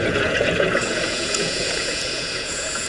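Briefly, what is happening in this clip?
Scuba regulator breathing underwater.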